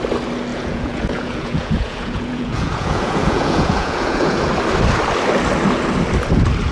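Small sea waves washing and splashing over shoreline rocks, with wind buffeting the microphone. The wash grows louder about two and a half seconds in, and a faint steady hum is heard before that.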